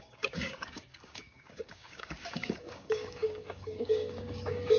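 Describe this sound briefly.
Dogs eating from a hollowed-log trough: many quick wet chewing and lapping clicks.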